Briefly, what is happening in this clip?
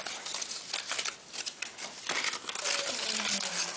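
Paper shopping bag rustling and crinkling as a hand rummages through the purchases inside it.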